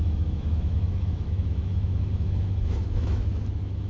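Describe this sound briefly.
Straight-piped International DT466E inline-six diesel running loud and low while the bus drives, heard from inside the cab.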